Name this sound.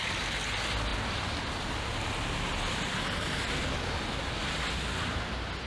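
car tyres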